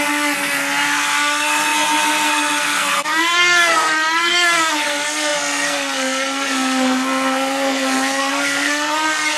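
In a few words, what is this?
orbital sander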